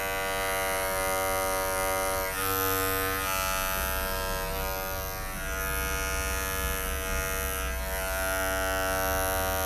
Rasimpaşa, Recaizade Sk., Kadıköy/İstanbul, Turkey - hairdressing
hairdressing.
2 x dpa 6060.